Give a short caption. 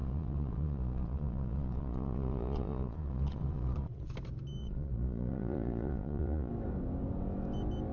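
Twin-turbo V8 engines at full throttle, heard inside the cabin. First a Mercedes-AMG biturbo V8 pulls hard at high revs in fourth gear.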